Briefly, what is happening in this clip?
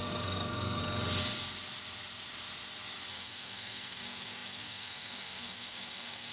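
CNC milling machine with a 1/8-inch carbide end mill profiling a brass gear: the spindle runs with a steady whine.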